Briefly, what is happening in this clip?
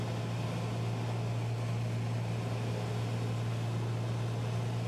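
Cessna 206's six-cylinder piston engine and propeller droning steadily in flight, heard from inside the cabin as a loud, even low hum.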